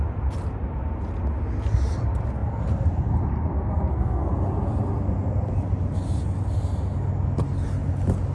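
Steady low outdoor rumble with faint hiss and a few scattered clicks. About eight seconds in come a few sharper clicks as a car door handle is tried and the door is found locked.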